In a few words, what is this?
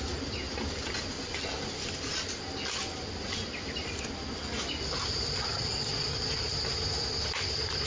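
insect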